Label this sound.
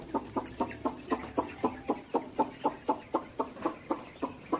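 chicken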